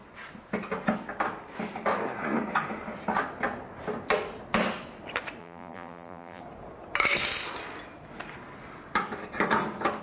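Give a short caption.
Hammer driving a chisel against the thin sheet-metal heat shield under a car to cut it free.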